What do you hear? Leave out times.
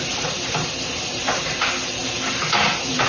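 Kitchen tap running into a stainless steel sink as dishes are rinsed.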